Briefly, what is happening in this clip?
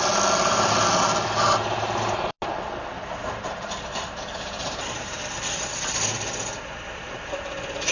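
Wood lathe running while a turning tool cuts a spinning wooden cylinder: a steady scraping, rasping hiss of wood being shaved over the hum of the lathe.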